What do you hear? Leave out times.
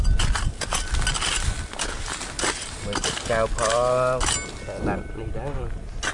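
A metal hand trowel digging into stony soil, with repeated sharp clinks and scrapes as the blade strikes rocks and gravel.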